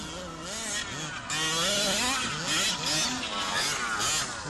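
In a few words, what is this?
RC car engine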